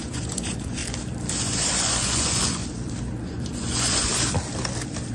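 Raffia yarn rasping as a double strand is drawn through crocheted stitches with a sewing needle, in two long pulls: one about one and a half seconds in, a shorter one about four seconds in.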